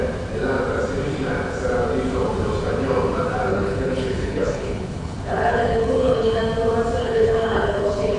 inner yard window, Piazza Cornelia Romana, Trieste, Italy - morning news